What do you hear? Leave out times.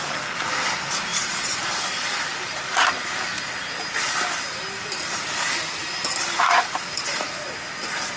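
Hands turning oiled luchi dough balls in an aluminium bowl.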